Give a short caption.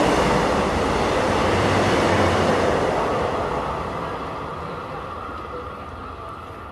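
A train running past the platform on the rail tracks behind the screen doors, a loud rumble with rail noise.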